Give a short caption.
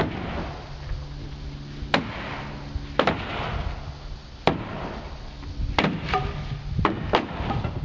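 Hammer blows knocking the wooden balusters out of a deck railing: about fifteen sharp, irregular whacks, some in quick pairs or clusters, several with a brief rattling ring. A faint steady low hum runs underneath.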